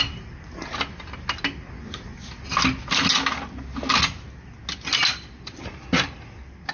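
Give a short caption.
Steel Hi-Lift jack and its wheel-lift attachment being fitted to a front wheel.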